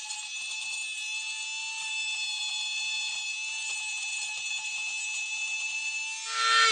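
Hand-held corded rotary tool cutting into a wooden rifle stock with a steady high whine. Near the end it is switched off and the whine falls in pitch as the motor spins down.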